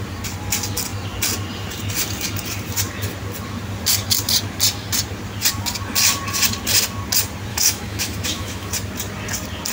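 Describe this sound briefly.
Paper recharge vouchers being spread and shuffled by hand on a concrete floor: faint, scattered paper clicks and rustles.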